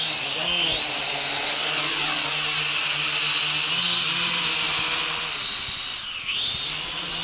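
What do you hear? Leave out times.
Small toy quadcopter's electric motors and propellers whining as it flies and hovers, the high pitch wandering up and down with the throttle.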